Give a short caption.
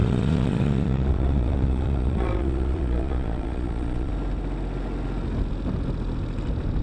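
Diesel motorcycle engine heard from on board while riding. Its pitch climbs steadily as the bike accelerates.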